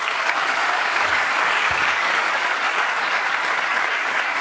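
An audience applauding, steady dense clapping that begins abruptly as a speaker finishes.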